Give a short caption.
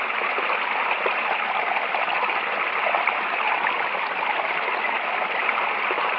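Shallow stream flowing and trickling steadily over rocks, an even rushing-water sound with no change throughout.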